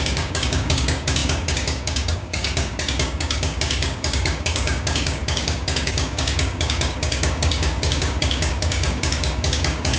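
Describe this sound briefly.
Harley-Davidson Shovelhead V-twin engine idling with steady, even pulses while its carburetor is adjusted to improve a poor idle.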